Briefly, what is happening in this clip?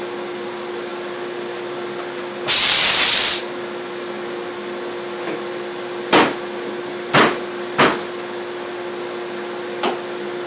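Steady motor hum from the running CNC router setup, holding one constant tone.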